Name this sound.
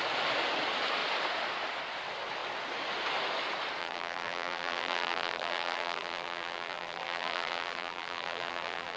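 waves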